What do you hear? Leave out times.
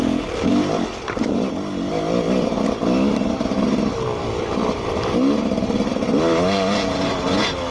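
Enduro dirt bike engine heard from on the bike, revving up and down over and over as the throttle is opened and closed on a rough trail, with a few short knocks in between.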